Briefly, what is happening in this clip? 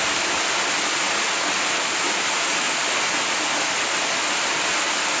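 Waterfall pouring down a rock face into a rocky pool: a steady, even rush of falling water that neither swells nor fades.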